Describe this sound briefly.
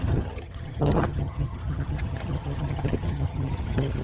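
Wind buffeting the microphone of a chest-mounted action camera as a mountain bike rolls downhill on a dirt trail, a heavy rumble with scattered clicks and rattles from the bike over the bumps.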